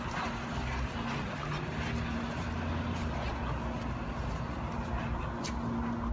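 A St. Bernard and its handler walking briskly on a leash: footsteps and the dog's movement over a steady low rumble, with a few faint short clinks.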